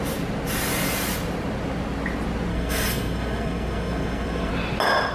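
Aerosol cooking-spray can hissing in three short bursts as a frying pan is greased, the longest about a second in. A single sharp clank with a brief ring follows near the end.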